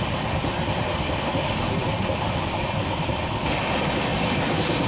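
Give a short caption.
Broad-gauge express train running, its wheels clicking over rail joints against a steady rumble.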